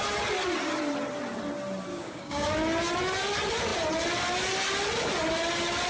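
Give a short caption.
Toyota Supra Mk4 engine accelerating hard through the gears. The pitch climbs in each gear and drops briefly at each shift.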